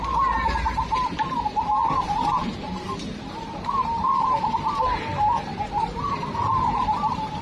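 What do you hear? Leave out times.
Caged zebra doves (perkutut) cooing.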